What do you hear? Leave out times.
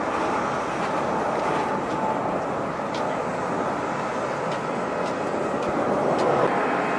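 Jet airliner engines running.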